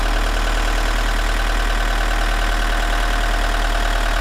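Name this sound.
van engine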